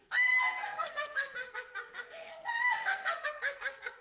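A woman's shrill, loud witch's cackle: a long high cry about a third of a second in that breaks into rapid, falling laugh pulses, then a second cackle near three seconds in.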